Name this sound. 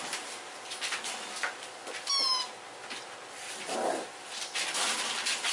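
puppy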